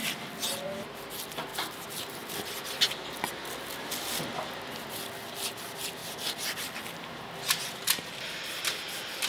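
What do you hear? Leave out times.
Chef's knife slicing through a raw beef top blade into steak portions, with irregular sharp taps as the blade meets the cutting board, over a steady background hiss.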